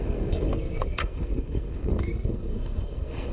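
Heavy wind noise buffeting the microphone, with a few light clicks of metal rigging hardware being handled.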